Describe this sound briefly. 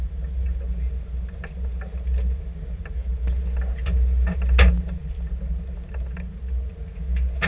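Sportfishing boat's engine running steadily, a low rumble with a faint steady hum above it and scattered light knocks.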